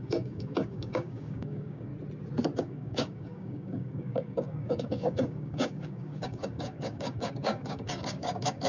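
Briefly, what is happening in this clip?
Close handling sounds of a motherboard and its metal heatsink covers: scattered clicks, taps and short rustles.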